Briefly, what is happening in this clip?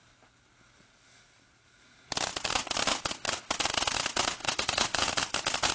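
Ground fountain fireworks spraying sparks.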